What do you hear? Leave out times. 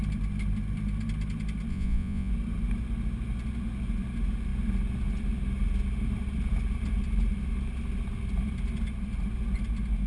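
Car engine heard from inside the cabin, running under load as the car climbs a steep hill, its low drone rising and falling in pitch with the throttle.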